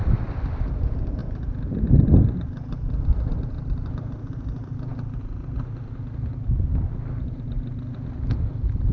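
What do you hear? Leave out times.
Wind buffeting a helmet camera's microphone in gusts.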